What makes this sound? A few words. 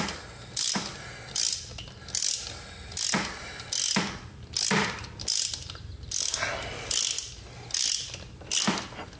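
ratchet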